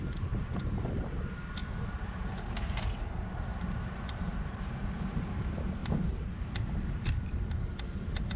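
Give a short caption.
Scooter riding over asphalt: a steady low rumble of wind buffeting the microphone and tyre noise, with many small clicks and rattles from bumps in the road and a faint steady whine.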